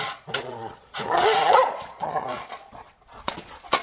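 Labrador growling and snarling in angry-sounding play while it mouths a steel plate, with a loud rough outburst about a second in. The metal plate clicks and scrapes against the concrete floor several times.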